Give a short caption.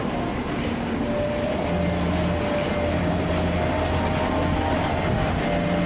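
A motorboat's engine running steadily, a low drone with a few faint steady tones under a wash of water and wind noise.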